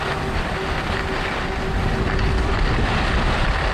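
Wind buffeting the microphone: a steady low rumble and hiss, growing a little stronger in the second half, with a faint steady hum underneath.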